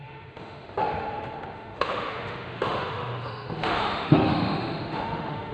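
Badminton rackets striking a shuttlecock in a fast rally: about five sharp hits roughly a second apart, each ringing on in the echo of a large hall.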